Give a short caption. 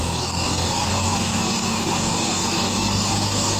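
JCB backhoe loader's diesel engine running, its pitch stepping up and down as it works.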